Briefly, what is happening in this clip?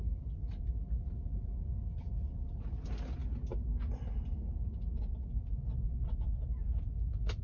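Steady low rumble, with scattered sharp clicks and knocks from an extension cord and plug being handled.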